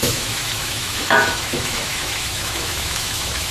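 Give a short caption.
Chopped tomato, bell pepper, cucumber and onion sizzling in oil in a metal wok as they are stir-fried.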